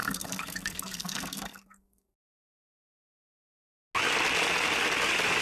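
Liquid is poured into a paint tin, a splashing pour that tails off about two seconds in: the hardener going into the base of a two-part epoxy floor paint. After a short silence, an electric drill with a mixing paddle starts and runs steadily in the tin, stirring the two parts together.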